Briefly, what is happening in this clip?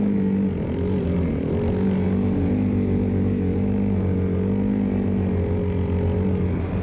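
Yamaha WR450F snowbike's single-cylinder four-stroke engine running at fairly steady revs.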